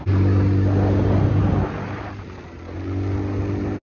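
A small engine revved up and held at a steady high pitch for about a second and a half, dropping back, then rising again near the end. A sharp click comes just before it starts.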